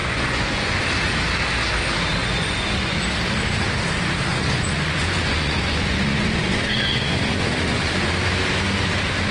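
Street traffic with a heavy vehicle's engine running close by, getting somewhat louder in the second half.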